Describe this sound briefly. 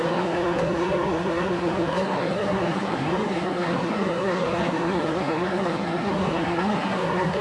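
Workshop dust collector running with a steady whine.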